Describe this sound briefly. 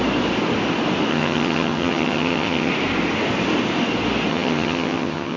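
N700-series Shinkansen passing at high speed: a loud, steady rush of air and rail noise.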